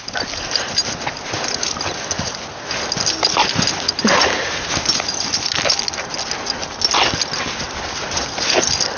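A dog barking in short single barks, about five of them spaced a second or so apart, as she pounces at snow. Between the barks runs a steady scatter of small clicks and crunches.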